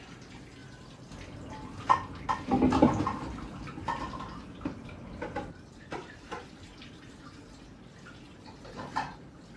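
Paintbrush swished and tapped in a cup of rinse water: irregular small splashes and knocks, busiest about two and a half seconds in.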